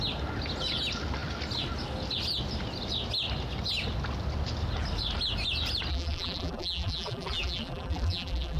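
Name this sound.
animal chirps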